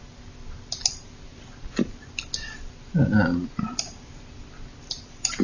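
Computer mouse clicks: about seven sharp single clicks, irregularly spaced, with a brief murmured voice sound about halfway through.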